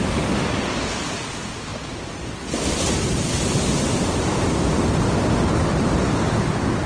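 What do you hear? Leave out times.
Ocean surf breaking and washing up a sandy beach, a steady rushing that swells and eases.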